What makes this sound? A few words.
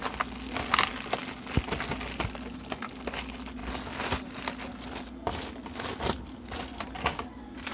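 plastic wrap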